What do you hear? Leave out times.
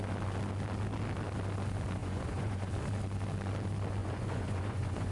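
Quadcopter drone's motors and propellers humming steadily, heard through the onboard camera together with rushing wind noise.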